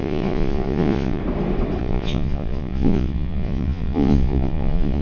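Meitetsu 9500 series electric train running, heard from inside the front car: a steady low rumble of wheels and running gear, with a few brief knocks about midway.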